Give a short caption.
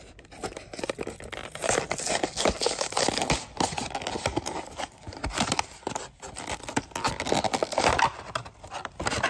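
Stiff clear plastic of a toy blister pack being handled and pried open by hand.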